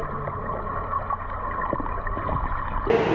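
Muffled underwater sound of a swimmer moving through a pool, with faint gurgling. About three seconds in it cuts abruptly to water splashing and churning at the surface as swimmers move through it.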